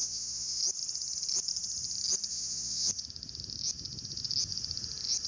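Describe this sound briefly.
Large brown cicada (aburazemi, Graptopsaltria nigrofuscata) singing.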